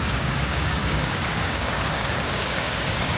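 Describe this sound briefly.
Street traffic: a steady hiss of passing cars, with a vehicle engine accelerating.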